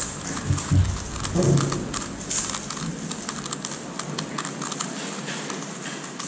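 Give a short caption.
Megaminx puzzle being turned quickly by hand, a continuous patter of small plastic clicks, with a few louder knocks.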